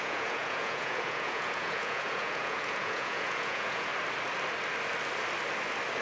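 Lionel model freight train cars rolling past on three-rail track, making a steady, even rolling noise.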